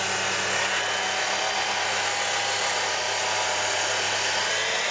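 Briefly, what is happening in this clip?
DeWalt table saw driven by the brushed universal motor from a 2.2 kW Bosch angle grinder, running continuously with a steady whine.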